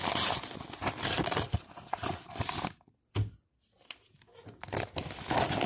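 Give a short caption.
Brown paper mailer envelope being torn open by hand: paper ripping and crinkling in irregular bursts.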